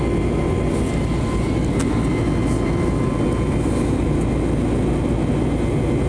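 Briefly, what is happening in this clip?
Jet airliner in flight heard from inside the passenger cabin: a loud, steady rush of engine and airflow noise, heaviest in the low end, with a faint steady whine above it.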